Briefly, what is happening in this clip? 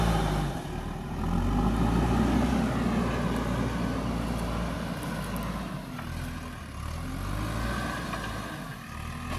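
JCB backhoe loader's diesel engine working under load, revving up and easing off again and again as the front bucket digs, pushes and lifts soil.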